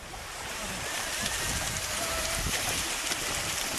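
Wind buffeting the microphone over the wash of gentle surf on the shore, with feet splashing through shallow seawater.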